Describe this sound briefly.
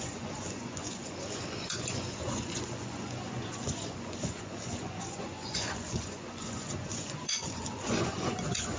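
A metal spoon stirring thick oat batter in a ceramic bowl: soft scraping, broken by sharp clinks of the spoon against the bowl. One clink comes early.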